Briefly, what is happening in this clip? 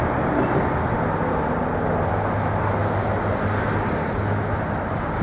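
BNSF ES44AC diesel-electric locomotive working as the rear distributed power unit of an empty coal train, its V12 diesel engine drone and steady low hum mixed with rumbling wheels on rail. The sound slowly fades as the locomotive moves away.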